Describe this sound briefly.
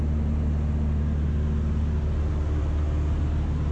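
Single-engine light aircraft's piston engine and propeller droning steadily in flight, heard from inside the cabin.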